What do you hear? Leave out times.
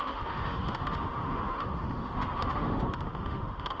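Mountain bike descending a dirt flow trail: wind rushing over the camera microphone, with tyre noise on the dirt and a steady drone.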